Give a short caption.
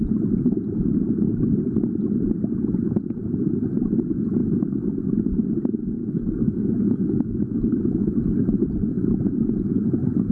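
A rushing creek heard through a waterproof camera's microphone held underwater: a loud, muffled low rumble.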